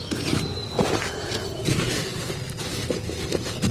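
Hands squeezing and rubbing tape onto a corrugated plastic drain pipe joint, making irregular soft taps, crinkles and rustles.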